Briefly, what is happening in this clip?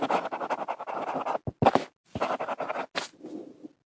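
Fountain pen writing on notepad paper: the Cross Townsend's 18K gold medium nib scratches faintly through runs of cursive strokes with short pauses and small ticks where the nib lifts and touches down. The reviewer finds it a smooth, wide nib that is a little squeaky and overpolished.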